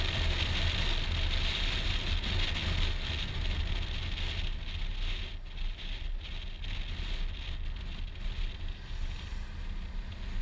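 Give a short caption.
A Suzuki V-Strom DL650XT's V-twin engine running under heavy wind noise on the rider's helmet microphone.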